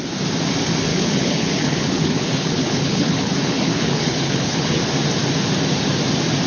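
Heavy thunderstorm rain falling steadily: an even, continuous hiss of rain on the ground and trees.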